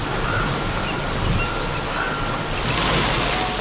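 Steady outdoor lakeside ambience: an even hiss of water and wind with a low rumble underneath, thinning slightly near the end.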